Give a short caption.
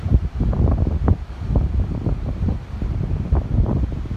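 Wind buffeting the phone's microphone in irregular gusts, rising and falling in level.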